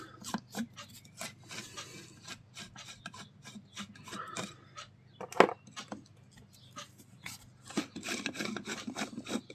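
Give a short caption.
Small metal parts and wiring being handled on an alternator while its voltage regulator is unscrewed and swapped with a screwdriver: irregular clicks, scrapes and rubbing.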